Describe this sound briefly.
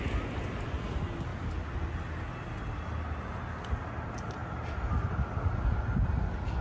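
Outdoor town ambience picked up by a phone's microphone: a steady low traffic hum.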